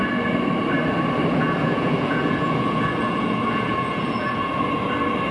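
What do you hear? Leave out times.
South Shore Line electric bilevel commuter train running down the street.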